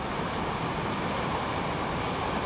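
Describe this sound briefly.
Steady roar of breaking ocean surf, an even wash of noise without separate crashes.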